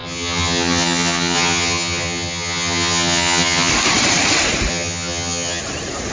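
Small waves breaking and washing up onto a sandy beach, swelling about half a second in and again near the end, with wind buffeting the microphone.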